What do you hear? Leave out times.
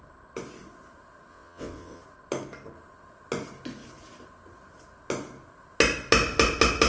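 Kitchen clatter: scattered sharp knocks and clinks of utensils and dishes on a counter.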